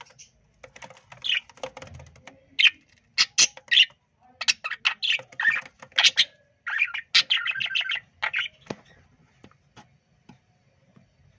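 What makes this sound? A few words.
budgerigar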